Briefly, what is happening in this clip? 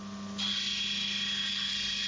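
An opal being ground on a wet lapidary grinding wheel.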